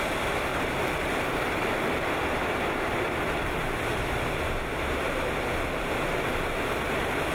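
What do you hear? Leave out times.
Typhoon eyewall wind and driving rain: a loud, steady rush of noise that never lets up, dipping briefly a few times.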